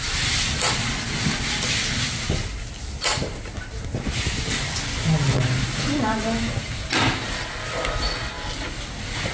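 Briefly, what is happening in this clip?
Plastic clicks and snaps from a fibre-optic fusion splicer as optical fibres are seated and its fibre clamps and lid are closed, with light handling noise between. There are four sharp clicks.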